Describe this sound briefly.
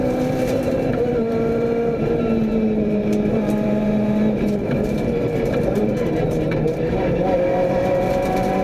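Renault Clio rally car's engine, heard from inside the cockpit, pulling hard at full throttle.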